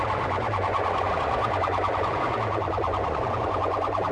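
A DJ competition sound system's horn loudspeakers and bass boxes blasting a loud, distorted, siren-like tone that warbles rapidly, over a steady deep bass drone.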